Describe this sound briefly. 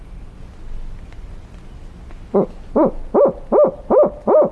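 A turkey hunter's barred owl hoot, used as a locator call to shock a roosted gobbler into gobbling.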